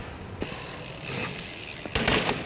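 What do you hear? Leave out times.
Mountain e-bike ridden fast over rock and trail: tyre hiss builds.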